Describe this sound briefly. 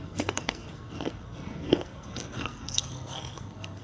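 Close-up crunching and chewing of broken fired-clay diya pieces: sharp, irregular cracks as the brittle clay is bitten and ground between the teeth.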